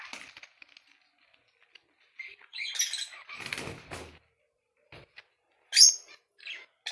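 Budgerigar bathing in a shallow water bowl, its wings flapping and splashing in the water, with a longer flutter about halfway through. Two short, sharp budgie chirps come near the end.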